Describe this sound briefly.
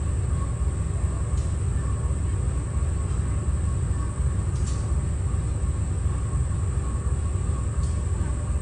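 Train running, a steady low rumble with a faint steady whine and a few sharp clicks.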